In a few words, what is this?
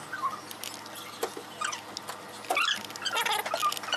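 splashing footsteps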